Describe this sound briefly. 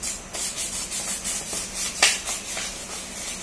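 A sheet of paper rustling and crinkling as it is folded and creased by hand.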